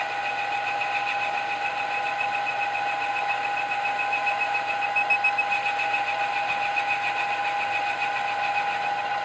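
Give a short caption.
Milling machine spindle running with a steady whine as a boring bar feeds down into a brass steam engine cylinder.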